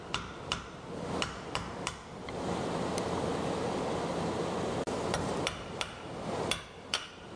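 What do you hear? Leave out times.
Hammer blows on an old chisel driving the drilled-out remnants of a reinforced plastic handle out of the eye of a 10-pound sledge hammer head held in a bench vise.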